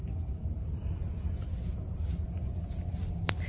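Outdoor garden ambience: a steady low rumble under a faint, steady high-pitched insect drone, with a single click near the end.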